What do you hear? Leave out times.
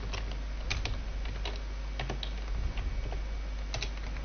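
Computer keyboard typing: scattered, uneven keystrokes, faint, over a low steady hum.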